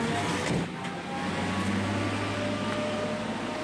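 Butler truckmount carpet-cleaning machine's engine running. Its hum shifts in the first second, with a single knock about three-quarters of a second in, then settles to a steady lower hum.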